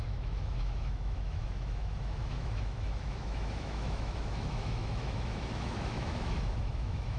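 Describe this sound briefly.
Car driving along at steady speed, heard from a camera mounted outside on the bodywork: a continuous low rumble of engine and tyres on a rough tarmac lane, with wind buffeting the microphone.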